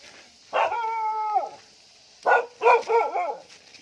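A dog barking: one long, drawn-out howling bark about a second in that drops in pitch at its end, then a quick run of short barks.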